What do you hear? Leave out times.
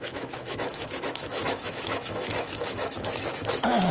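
Ballpoint pen scribbled fast and hard back and forth on paper laid on a table.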